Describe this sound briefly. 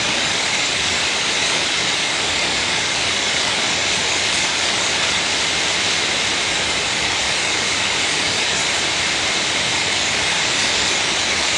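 Steady, even ambient hiss that does not change.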